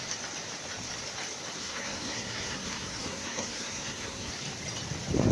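Hail and rain falling steadily: a dense hiss with many small ticks of hailstones striking. A louder low rumble comes in about five seconds in.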